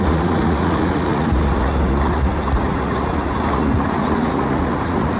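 Engine of a pre-war London Transport STL-class AEC Regent double-decker bus running as the bus moves slowly and turns, the engine note rising a little partway through.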